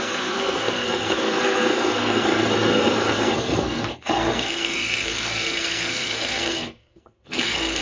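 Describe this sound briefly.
Cordless drill boring a hole, run in about seven bursts with short pauses between them.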